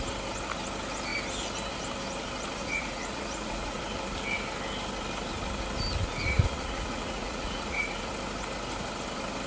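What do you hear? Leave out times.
A steady mechanical hum.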